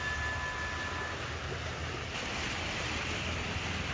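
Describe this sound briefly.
Motorbikes riding through flood water on a street: engines humming low under the hiss and splash of water thrown up by the wheels.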